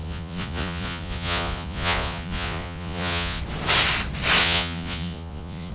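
Dry sand and crumbled charcoal worked by hand: clumps crushed and crumbled, then a palm sweeping through the loose grit. It makes a series of gritty crunches and hissing swishes, loudest about three and a half to four and a half seconds in.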